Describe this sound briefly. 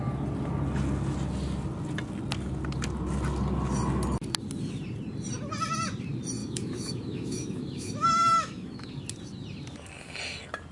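Goats bleating a few times.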